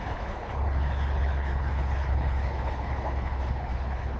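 Highway traffic noise, a steady roar. A deep, even low rumble comes in about a second in and holds.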